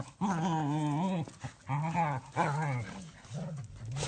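A small dog's drawn-out vocal calls during play, five in a row with short gaps, wavering in pitch, the longest about a second.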